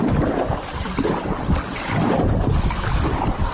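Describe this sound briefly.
Wind buffeting the microphone over water noise from a moving frame-inflatable kayak.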